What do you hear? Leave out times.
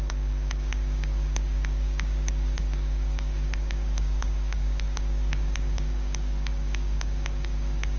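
Fingernails tapping out a text on an LG touch-screen phone's glass.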